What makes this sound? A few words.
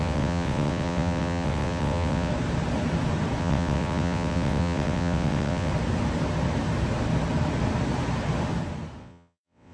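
background noise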